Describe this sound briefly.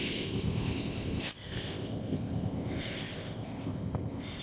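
Ampoule production line machinery running: a steady rush of air noise.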